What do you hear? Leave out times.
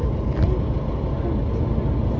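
Miniature railway locomotive's diesel engine idling steadily.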